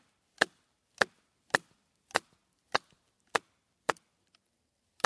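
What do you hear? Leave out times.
Batoning: a wooden baton knocks repeatedly on the spine of a Condor Mini Bushlore knife, driving the blade down through a stick of wood.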